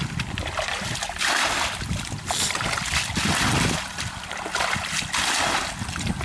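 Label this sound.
bucket splashing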